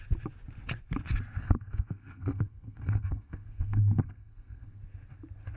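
Wind buffeting and a steady low rumble on the microphone of a GoPro carried on a moving bicycle, with irregular knocks and rattles as the camera is jostled.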